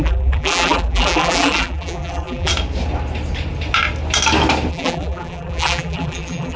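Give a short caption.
Metal engine parts clinking and scraping as a motorcycle-type engine crankcase and gearbox are handled and assembled, over a steady low hum.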